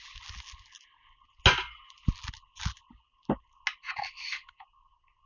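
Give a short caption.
A 15 mm carbon fiber rod being handled and fitted into a shoulder rig's rod holder.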